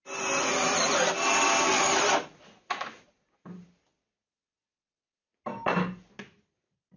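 Power drill driving a screw, running steadily for about two seconds. A few short knocks follow, the last ones near the end as wood and steel pieces are set down on the workbench.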